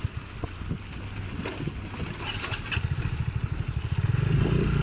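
A small motor vehicle's engine running, with a rapid low pulsing that grows louder about three seconds in.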